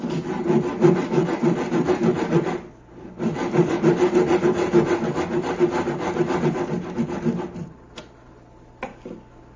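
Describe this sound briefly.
Japanese-style handsaw cutting through a wooden dowel with quick back-and-forth strokes.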